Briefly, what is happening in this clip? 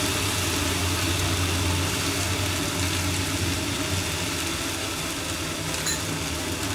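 Shishito peppers and chikuwa sizzling in a hot frying pan as mirin and liquid seasoning hit the pan: a loud sizzle starts at once and slowly eases off as the sauce cooks down. A steady low hum runs underneath.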